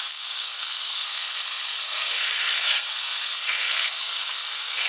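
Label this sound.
angle grinder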